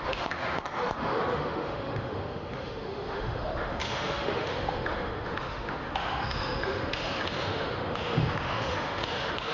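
Table tennis ball clicking off bats and the table, a quick run of hits in the first second, then scattered single hits.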